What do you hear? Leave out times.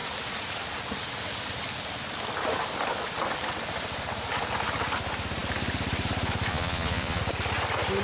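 Floodwater spilling over the edge of a flooded road in a thin sheet, a steady rushing splash of falling water.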